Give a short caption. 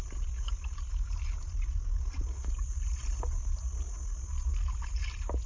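Wind buffeting the microphone in a steady low rumble over open sea, with a few faint taps.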